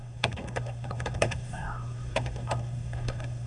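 Computer keyboard keys tapped in slow, irregular strokes, typing a search term, over a steady low hum.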